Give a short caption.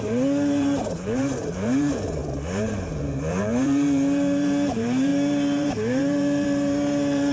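Snowmobile engine run hard under throttle, heard from the rider's seat.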